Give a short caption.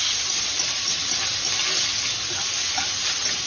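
Shredded ham and sliced onion sizzling in hot oil in a wok as they are stir-fried: a steady hiss with occasional light taps of the chopsticks against the pan.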